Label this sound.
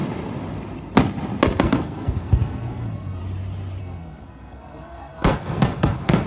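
fireworks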